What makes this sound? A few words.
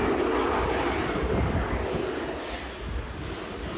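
jet engine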